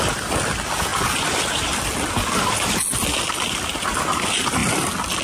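Dog sled runners hissing and scraping over a packed-snow trail while the sled is pulled along at speed, with wind buffeting the microphone and irregular knocks as the sled rides over bumps.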